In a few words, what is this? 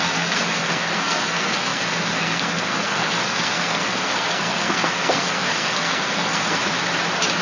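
ambient noise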